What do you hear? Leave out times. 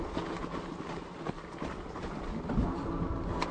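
Wind buffeting the microphone over the steady rolling noise of a fat-tire electric bike ridden on a muddy dirt trail.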